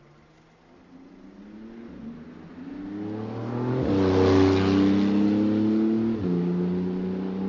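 Porsche 991 GT2 RS's twin-turbo 3.8-litre flat-six accelerating hard past. The engine note climbs in pitch and loudness as the car approaches, is loudest as it passes about three and a half seconds in, then drops sharply with an upshift about six seconds in and climbs again as the car pulls away.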